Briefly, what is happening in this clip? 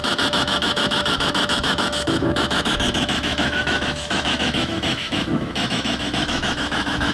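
A P-SB7 spirit box scanning radio stations: continuous loud static hiss, finely chopped as the receiver sweeps, with a couple of sharper pops.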